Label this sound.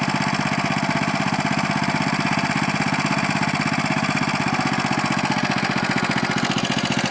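tractor engine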